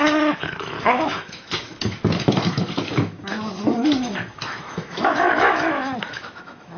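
Shiba Inu play-growling and whining in short bouts while playing with a roll of packing tape, with a run of sharp knocks between about one and a half and three seconds in.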